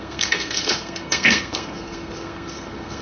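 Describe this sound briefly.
Foil trading-card booster pack wrapper crinkling as it is pulled open and the cards are drawn out.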